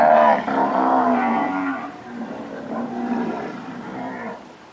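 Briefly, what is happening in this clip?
A herd of Nelore cows mooing, many loud calls overlapping one after another almost without pause.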